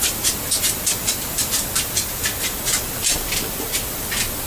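Light, irregular clicking of a computer mouse, several clicks a second, with one sharper click a little past three seconds in.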